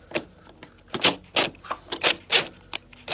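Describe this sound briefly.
Cordless DeWalt 18 V XR impact driver hammering in short bursts on a bolt through a steel mower deck, with sharp metal clicks between bursts; the nut is held by a 13 mm spanner so the bolt can be undone.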